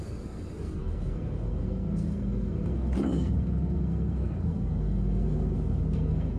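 Engine and road noise heard inside a moving city bus: a steady low drone that grows louder after about a second, with one brief sharp sound about two and a half seconds in.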